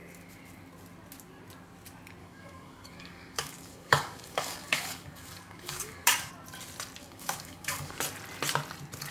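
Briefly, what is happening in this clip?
A steel spoon stirring a thick eggplant mash in a stainless steel bowl.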